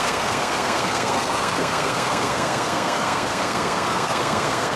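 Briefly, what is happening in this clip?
Water gushing and splashing steadily as it pours into a holding tank crowded with live eels.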